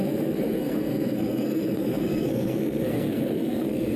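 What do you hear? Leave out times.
Steady, unchanging in-flight noise of a T-38 Talon twin-turbojet trainer, airflow and engine drone heard from on board the aircraft.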